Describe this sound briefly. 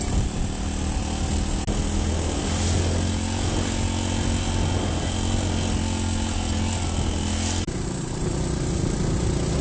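Motorcycle engine running steadily while riding a gravel dirt road at moderate speed.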